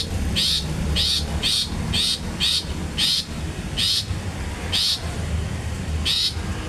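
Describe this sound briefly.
Long-tailed shrike (cendet) giving short, harsh 'tet' calls.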